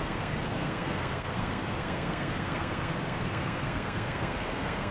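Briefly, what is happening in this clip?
Waterfall and fast-flowing stream water rushing, a loud steady noise that never changes.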